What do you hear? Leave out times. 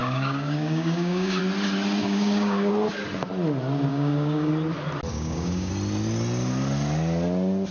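Mazda RX-7 rotary engines revving hard in a run of short clips.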